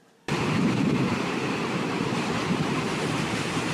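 A steady rushing noise with no tones in it, starting abruptly about half a second in and cutting off abruptly at the end.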